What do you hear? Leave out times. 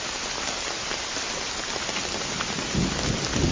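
Steady rain falling on flooded rice paddies.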